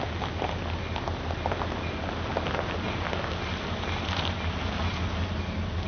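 Pickup truck's tyres rolling slowly over a gravel road, crunching and popping on the stones, over a steady low engine hum.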